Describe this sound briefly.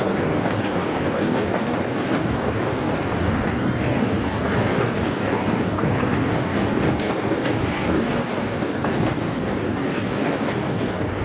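Double-stack intermodal freight cars rolling past close by: a steady, loud rumble and clatter of steel wheels on the rails.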